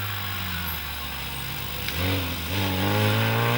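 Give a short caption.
Small four-cylinder rally car engines revving hard up and down through the gears, the pitch rising and falling with each shift.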